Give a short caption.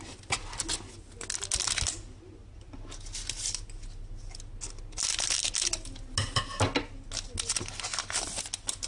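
A trading-card pack's wrapper being torn open and crinkled: several short tearing rustles.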